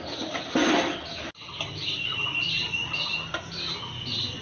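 Small birds chirping repeatedly in the background, short high chirps about twice a second, with a held high whistle partway through. A brief louder noise comes about a second in.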